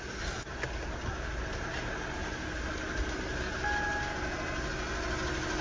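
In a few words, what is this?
car engine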